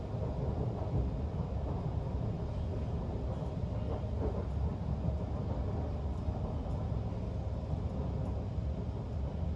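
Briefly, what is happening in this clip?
Kawasaki C151 MRT train running along the track, heard from inside the carriage: a steady low rumble of wheels and running gear.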